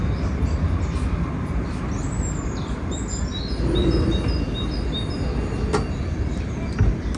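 Steady low background rumble with faint, short high bird chirps repeating through the middle, and two light clicks near the end.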